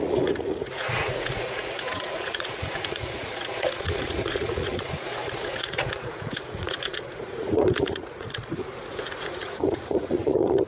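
Bicycle rolling over stone paving: a steady rattle and clatter of the frame and parts on the paving stones, with gusts of wind on the microphone about seven and a half seconds in and near the end.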